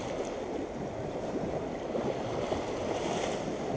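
Waves lapping and splashing against a concrete seawall, a steady wash of water, with wind noise on the microphone.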